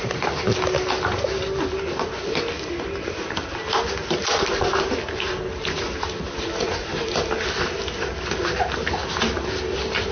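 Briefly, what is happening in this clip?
Newborn Doberman puppies suckling at their mother.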